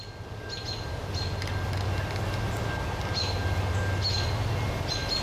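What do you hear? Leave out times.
Low steady rumble of an approaching diesel freight train.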